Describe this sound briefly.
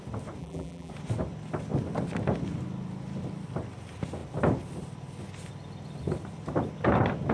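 Long-handled paint roller being worked over a coated mobile home roof and loaded in a metal can of Kool Seal roof coating, giving scattered taps and knocks.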